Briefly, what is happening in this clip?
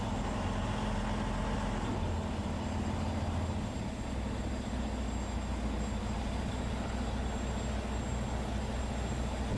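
Semi truck's diesel engine running, heard from inside the cab as a steady low drone.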